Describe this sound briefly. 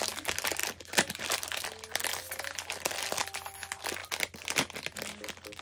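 Plastic snack packaging being crinkled and torn open: a dense, irregular run of crackles and rustles.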